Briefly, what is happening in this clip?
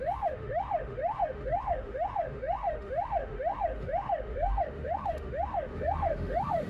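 Ambulance siren in yelp mode, heard from inside the vehicle.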